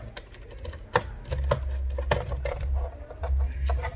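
Irregular light clicks and taps of a small Phillips screwdriver and fingers on a laptop's plastic bottom case as its screws are worked out, with a low handling rumble through the middle.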